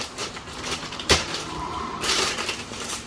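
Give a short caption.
Rustling, crinkling and clicking of a mail package being handled and opened by hand.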